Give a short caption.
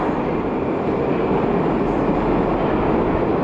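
Moscow Metro train running, a loud, steady rail rumble.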